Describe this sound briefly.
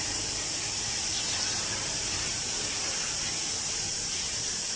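Pressurised water jet spraying onto perforated trays of surgical instruments in a stainless steel sink: a steady hiss of running water, pre-rinsing blood off the instruments before ultrasonic cleaning.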